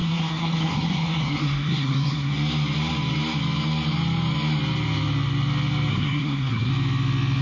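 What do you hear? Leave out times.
Two small single-cylinder commuter motorcycles held at high revs under heavy load as they pull against each other on a tow rope, their two engine notes beating against each other.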